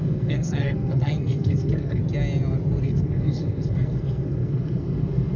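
Steady low rumble of a car's road and engine noise heard from inside the moving car. A voice speaks briefly over it twice.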